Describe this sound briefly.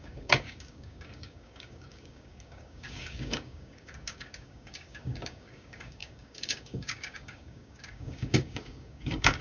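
Plastic LEGO pieces clicking as they are handled and pressed together, a scatter of sharp, irregular clicks, some in quick pairs or clusters.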